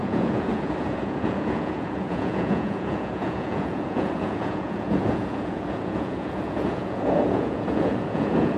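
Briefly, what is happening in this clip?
Telehandler's diesel engine running under load as its hydraulic boom lifts, with the engine note swelling up and down.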